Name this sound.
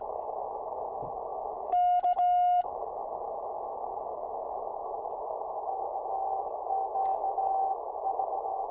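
Morse code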